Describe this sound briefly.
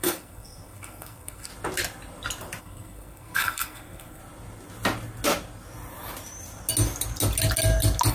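A metal fork beating eggs in a glass bowl.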